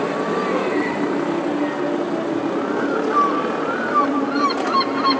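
Gull giving its long call over a steady murmur of city traffic: a rising note and a few drawn-out calls from about two and a half seconds in, then a quick series of short, evenly repeated yelps, about three a second.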